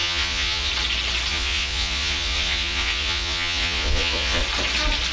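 Steady frying sizzle from duck breasts searing skin-side down in a cast-iron skillet, their fat rendering out, with a pan of vegetables cooking alongside. A few soft knocks come about three and a half to four and a half seconds in.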